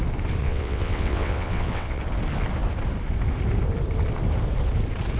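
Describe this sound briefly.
Wind buffeting the microphone of a camera carried by a skier on a fast downhill run: a loud, continuous rushing with a deep rumble that wavers in strength but never stops.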